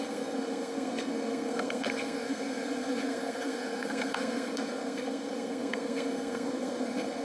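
A steady low hum with sparse faint ticks over it, and two sharper clicks about one and a half and four seconds in.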